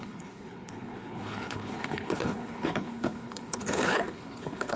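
Handling noise from a sealed cardboard trading-card case being moved on a table: scattered light knocks and clicks, with a brief rustle about four seconds in.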